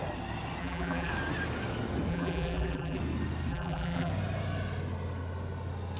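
Truck engine running with a steady low drone, its pitch rising a little about four seconds in.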